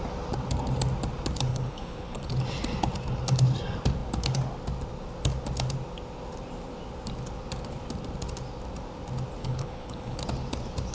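Typing on a computer keyboard: irregular keystroke clicks in quick runs, over a faint steady hum.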